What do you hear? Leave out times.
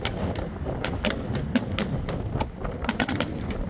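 Fireworks display: aerial shells bursting in quick, uneven succession, many sharp bangs and crackles over a continuous low rumble.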